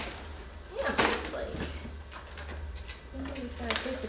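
Cardboard jack box being handled, with a loud scraping rustle about a second in and a sharp click near the end.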